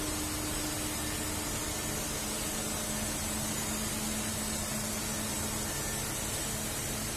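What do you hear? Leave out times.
Steady whirring hiss and hum of a large CNC gantry machining center and its auxiliary units running, with faint steady tones.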